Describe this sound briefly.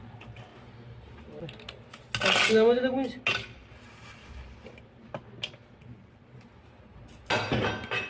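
Steel trowel scraping and tapping on wet mortar and hollow clay bricks: scattered metallic clinks and scrapes.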